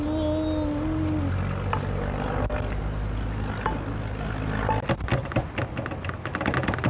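Wooden spoon knocking and scraping against an aluminium pot and a steel platter as thick besan laddu mixture is scooped out and then spread flat. The knocks are single at first, then from about four and a half seconds in come as quick taps, several a second. Near the start a brief pitched call lasts about a second and a half over a steady low rumble.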